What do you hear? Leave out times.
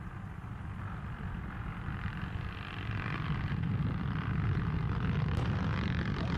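Explosive detonations blasting earth out of a dirt road.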